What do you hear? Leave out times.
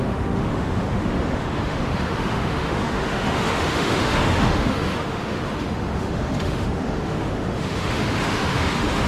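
Ocean surf breaking and washing around in the shallows, with wind rumbling on the microphone.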